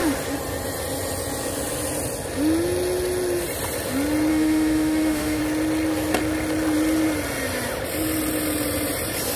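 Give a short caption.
Electric motors of a Huina RC excavator whining as the boom, stick and bucket move.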